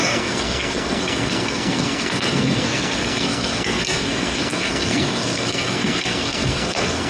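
A fork clicking and scraping a few times on a ceramic plate over a steady hiss.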